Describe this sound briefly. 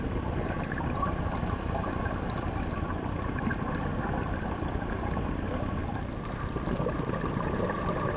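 Steady muffled underwater rumble and hiss recorded through a camera housing.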